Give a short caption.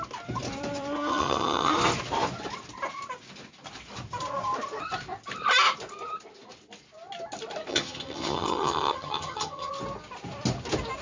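Domestic chickens clucking in a coop, in short repeated calls throughout.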